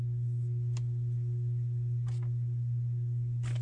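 Ceiling fan running with a steady low hum.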